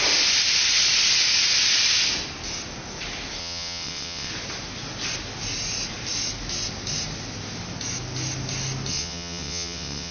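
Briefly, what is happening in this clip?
Airbrush spraying.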